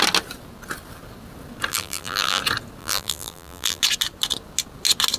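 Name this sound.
plastic toys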